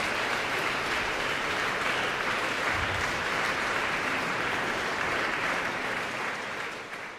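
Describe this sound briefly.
Concert audience applauding.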